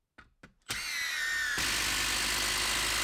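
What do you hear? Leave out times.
Milwaukee 1/4-inch impact driver driving long lag screws into a log, in two runs. Each run starts with a brief motor whine and goes into the rapid, steady hammering of the impact mechanism under load.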